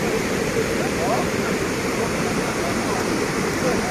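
Floodwater pouring through a breach in an earthen embankment: a steady rush of falling, churning water.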